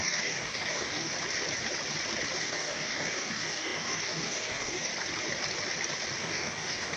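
Steady rushing of running water, even throughout.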